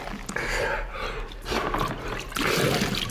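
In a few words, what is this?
water splash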